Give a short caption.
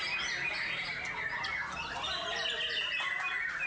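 Many caged white-rumped shamas singing against each other at once: a dense, unbroken chorus of loud whistles, chirps and quick rising and falling phrases.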